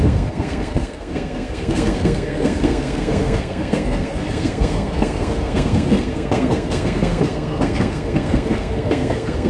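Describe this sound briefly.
Passenger train rolling along, heard from aboard.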